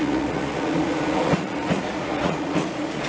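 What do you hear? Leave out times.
Paris Métro trains running through stations.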